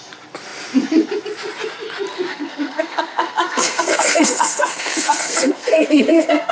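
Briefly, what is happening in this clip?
People laughing.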